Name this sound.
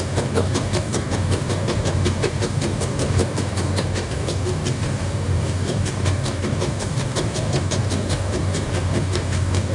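felting needle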